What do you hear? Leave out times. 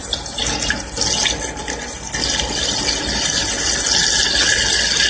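Hawaiian Punch pouring in a steady stream from a gallon plastic jug into a drink cooler full of sliced oranges and strawberries, splashing into the liquid.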